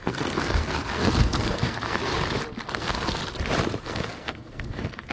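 Cardboard box being opened and its contents handled: continuous irregular crackling and rustling of cardboard and paper, with small knocks.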